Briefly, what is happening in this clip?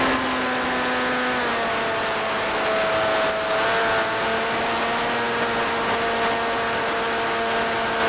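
Electric motor and propeller of a 1.5 m Eagle Wing flying-wing RC plane, heard through its onboard camera: a steady droning whine over a constant rush of air and hiss.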